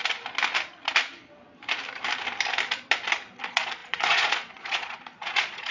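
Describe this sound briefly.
Handfuls of white slate pencils dropped and stirred on a metal plate, clattering and clinking against the plate and each other.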